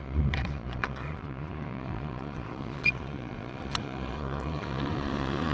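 A car driving out through the gate and approaching, its engine running, with tyre noise growing louder near the end. A few sharp clicks close by come from the drone controller being handled.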